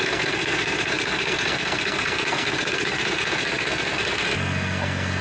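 Tractor diesel engine running while it pulls a trolley loaded with sand through soft sand. About three-quarters of the way through, the sound cuts abruptly to a steadier, deeper engine hum.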